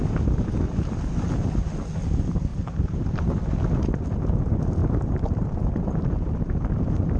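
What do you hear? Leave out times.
Wind buffeting the microphone of a camera mounted on the outside of a car driving on a gravel track, with a steady rumble of tyres on gravel and scattered small ticks of stones.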